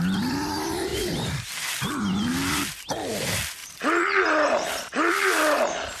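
A deep, straining groan-and-growl vocal effect, repeated about five times in a row, each one dipping and rising in pitch like a monster heaving with effort.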